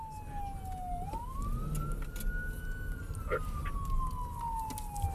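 Police car siren on a slow wail: the pitch falls, climbs back up, then slides down again over a few seconds. It is heard from inside the cruiser's cab, with engine and road rumble underneath.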